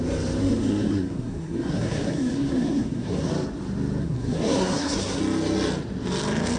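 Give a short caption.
Offshore performance powerboat's engines running hard through choppy water.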